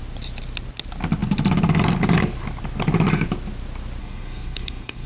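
A small plastic toy figure is handled and moved on a hard floor: a few light clicks and two short rasping scrapes.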